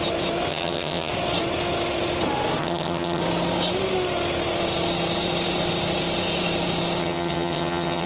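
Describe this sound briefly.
Truck engine running to drive a truck-mounted hydraulic knuckle-boom crane, a steady mechanical hum whose pitch shifts slightly a few times as the crane is worked.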